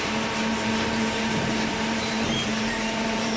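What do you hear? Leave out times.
Hydraulic baler running: a steady mechanical hum with a constant low tone under a dense machine noise.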